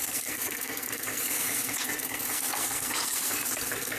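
Tractor engine idling steadily, with a few sharp knocks of sugarcane stalks as cane is loaded onto the trolley.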